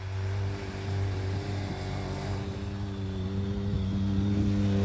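Can-Am Maverick X3's turbocharged three-cylinder engine held on the throttle at a steady high pitch while the side-by-side slides through snow, growing gradually louder.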